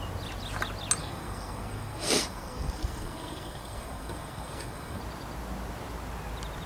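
A few light clicks as a thumb-shifter and its clamp are handled and slid onto a bicycle handlebar, with one short sniff about two seconds in.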